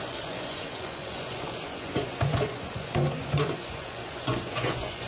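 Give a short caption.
Steady hiss of food frying in a pan on the stove.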